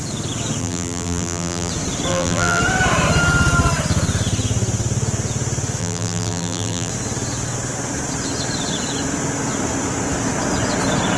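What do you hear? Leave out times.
Street ambience with a steady rumble of passing traffic.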